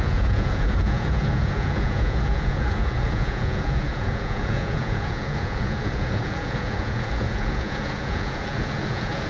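Heavy rain on a tram's windscreen and cab, heard from inside the driver's cab over the steady low rumble of the tram running.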